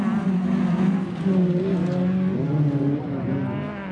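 Several stock car engines revving hard at close range, overlapping, their pitch rising and falling as the cars race past.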